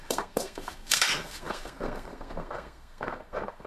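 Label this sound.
hammer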